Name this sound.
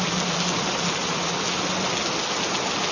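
rain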